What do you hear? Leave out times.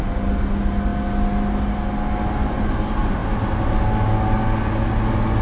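JR E231 series motor car with its original Mitsubishi IGBT VVVF inverter, heard from inside the car: several motor tones climb slowly in pitch as the train gathers speed, over a wheel-and-rail rumble that grows louder.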